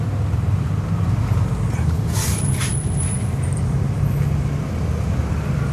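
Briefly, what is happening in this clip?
Steady low rumble of background noise.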